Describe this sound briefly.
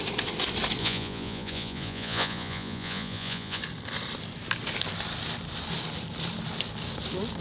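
Steady road and engine noise inside a moving car.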